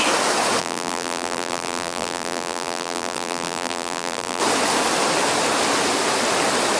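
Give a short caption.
Mountain stream rushing over rocks in small rapids, a steady rush of water.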